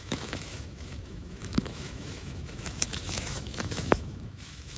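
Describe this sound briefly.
Plant leaves and stems being torn and snapped by hand: irregular rustling and crackling with sharp snaps.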